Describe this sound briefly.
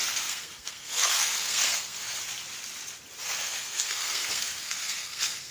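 Dry, uprooted bean plants and pods rustling and crackling as they are gathered up by hand from a pile, in several swells with short pauses between them.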